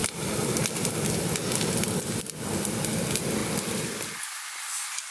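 Wood campfire burning, with a steady low rush of flame and many sharp crackles and pops. About four seconds in, the low rush cuts off suddenly and only lighter crackling goes on.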